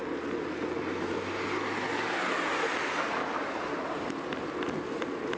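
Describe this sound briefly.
Cars passing on the road, several swelling up and fading one after another, over a steady rush of wind and movement noise from riding a bicycle alongside the traffic.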